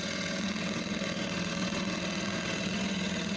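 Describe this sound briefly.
Wood lathe running with a steady hum while a turning gouge cuts into the inside of a spinning hawthorn bowl blank, a rough scraping hiss of wood being shaved off during roughing out. The cut lets up briefly a few times.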